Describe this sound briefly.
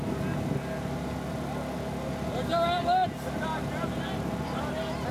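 Indistinct shouts and calls from lacrosse players and coaches across the field, scattered through the whole stretch, over a steady mechanical hum like a running motor.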